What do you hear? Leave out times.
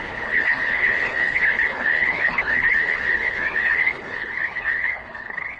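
Steady chorus of rapid, pulsing animal calls at one high pitch, like a frog chorus.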